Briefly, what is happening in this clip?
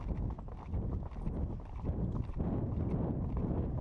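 A ridden horse's hoofbeats on a dirt forest trail, going on steadily without a break.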